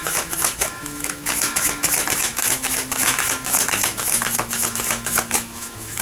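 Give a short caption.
A deck of tarot cards being shuffled by hand.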